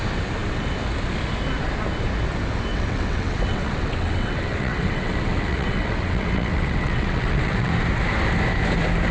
聚盛里, Zhongshan District - small streets
walking in the small streets, Environmental sounds, Traffic Sound, Binaural recordings, Zoom H4n+ Soundman OKM II